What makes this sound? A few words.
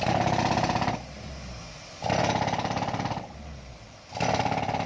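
jackhammer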